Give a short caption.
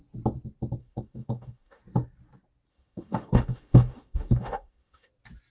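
Knocks and thunks of craft items being handled and set down on a tabletop.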